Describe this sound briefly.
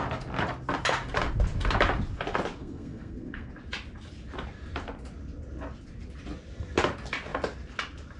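Irregular clicks, clinks and knocks of metal parts and hand tools being handled on a dirt bike being reassembled, some sharper and louder than others.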